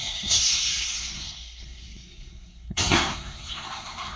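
M7 railcar toilet flushing: a sudden hiss of rinse water spraying into the stainless steel bowl about half a second in, fading away, then a second hissing spray pulse about three seconds in.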